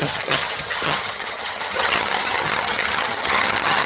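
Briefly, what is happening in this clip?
Clamour of an agitated crowd, a haze of voices and scattered knocks, opening with a sharp crash.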